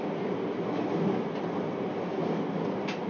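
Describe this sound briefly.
JR Kyushu 303 series electric train running, heard from inside motor car MoHa 303-1.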